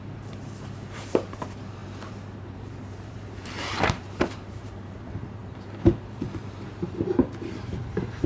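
Paperback manga volume handled in gloved hands: its pages riffle in a quick flutter about three and a half seconds in, followed by light taps and knocks of books against a cardboard box set. A low steady hum sits underneath.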